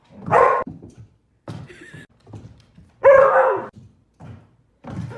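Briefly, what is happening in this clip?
A dog barking in a string of short, pitched calls.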